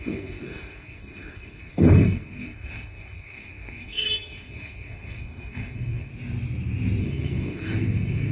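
Whiteboard eraser rubbing across a whiteboard as the board is wiped clean. The rubbing strokes are loudest in the second half. A single sharp knock comes about two seconds in.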